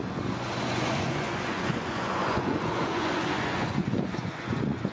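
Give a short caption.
Engine of a small open-engined dump truck running, its note steady for long stretches and changing as the truck tips its bed to dump soil.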